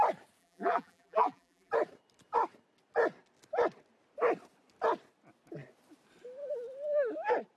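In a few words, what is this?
dog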